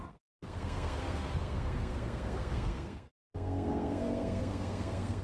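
Cars driving past on a wet road, their tyres hissing through the water over their engine notes, cut off twice by brief silences between clips. The last passing car has a clearer, steady engine note.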